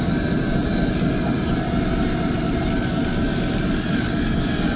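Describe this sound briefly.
Radio-controlled Mercedes Zetros 6x6 scale truck's electric motor and gearbox running as it crawls off-road, a steady whine over a noisy drone.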